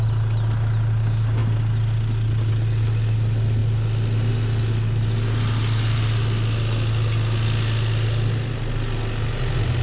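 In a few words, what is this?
truck engine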